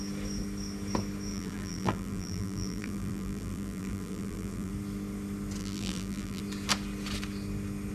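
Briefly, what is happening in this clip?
Steady electrical hum made of several even tones, with occasional crinkles and soft clicks from large paper sheets being handled.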